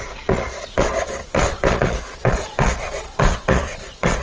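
Chalk writing on a blackboard: about a dozen sharp, short chalk strokes and taps in quick succession as a word is written.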